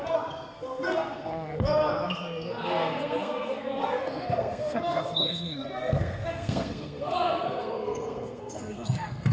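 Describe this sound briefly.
A basketball bouncing on a wooden court in a large, echoing sports hall, under near-constant talking from people close by.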